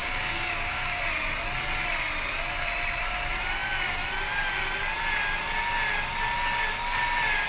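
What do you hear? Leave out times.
A 20V cordless drill spinning a foam polishing pad against a scooter's painted body panel, its motor whining steadily with a slightly wavering pitch.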